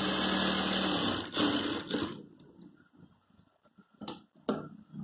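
Industrial sewing machine running steadily as it stitches cloth, stopping about two and a half seconds in. A few light clicks follow.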